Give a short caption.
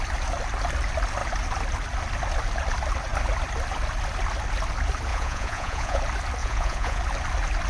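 Small stream running steadily over a low ledge in its bed, the water splashing where it breaks white, a continuous rushing sound.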